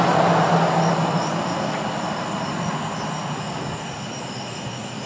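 A low rumble fading away over about four seconds, with night insects chirping steadily underneath.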